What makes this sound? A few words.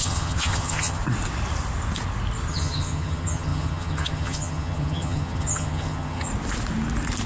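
footsteps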